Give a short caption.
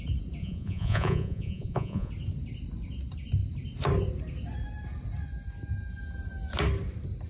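Kitchen knife chopping through a peeled fresh bamboo shoot onto a wooden cutting board.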